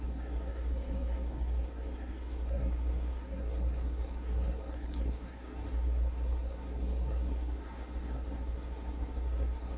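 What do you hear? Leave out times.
Steady electrical mains hum on the recording: a low drone with a row of steady higher tones above it, unchanging throughout.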